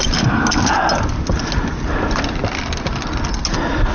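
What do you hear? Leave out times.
Handling noise while a rope is hauled by hand.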